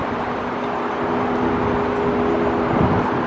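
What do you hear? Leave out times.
Boeing 787-8 airliner's GEnx jet engines at takeoff thrust.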